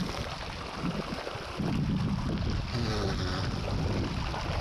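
Water from stone spouts pouring and splashing over a person's head and onto a close microphone as he passes beneath them, with wind noise on the microphone. The splashing grows louder about two seconds in.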